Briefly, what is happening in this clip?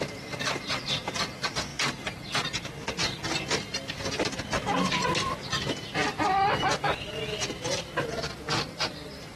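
Desi (native South Asian) chickens clucking softly and intermittently in their wooden coop, among many faint scattered clicks and scratches.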